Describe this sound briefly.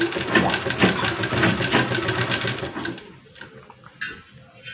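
Sewing machine stitching a bias strip onto a blouse neckline.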